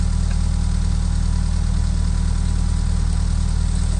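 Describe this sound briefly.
International Harvester 784 tractor's diesel engine running at a steady speed while its hydraulics tip a trailer. The note holds level throughout.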